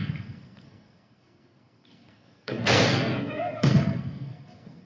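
A basketball thudding three times, hitting the backboard and rim and bouncing on the wooden floor of a school gym: once right at the start, then twice close together about three seconds in. Each thud echoes through the large hall.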